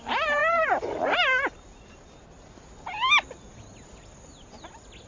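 Spotted hyenas calling: two arched, high cries back to back, then a shorter rising cry about three seconds in.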